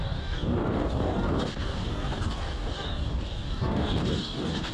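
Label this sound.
wind noise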